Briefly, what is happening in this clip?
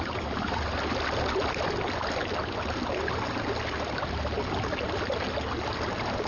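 Water gurgling and rushing steadily along the hull of a Pelican Catch 120 kayak as it runs under its 24 lb thrust Minn Kota electric trolling motor, with a steady low hum underneath.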